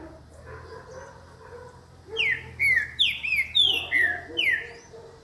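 Green-winged saltator (trinca-ferro) singing: a loud phrase of about seven clear whistles, each sliding downward in pitch. The phrase starts about two and a half seconds in and lasts about two and a half seconds.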